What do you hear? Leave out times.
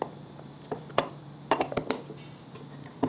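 Irregular sharp knocks and clacks of hard wooden pieces striking each other, about a dozen over the stretch, with a steady low hum underneath.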